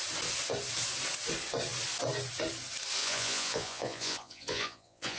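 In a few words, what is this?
frying food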